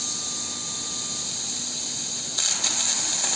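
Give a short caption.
6000 W fiber laser cutting head cutting 25 mm carbon steel: a steady loud hiss of the gas jet and the cut.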